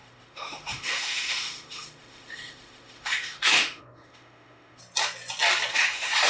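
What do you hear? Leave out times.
Stiff Topps Chrome trading cards being flipped through and sorted by hand, giving a string of sharp clicks and snaps. Between them come short bursts of crinkling and rustling from the foil pack wrappers.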